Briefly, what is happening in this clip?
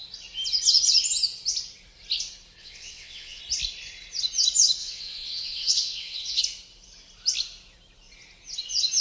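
A chorus of songbirds: many quick overlapping chirps and trills, going on without a break.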